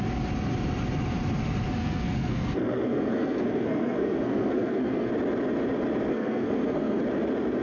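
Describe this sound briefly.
Steady jet airliner cabin noise in flight, a loud, even rush with the engines running.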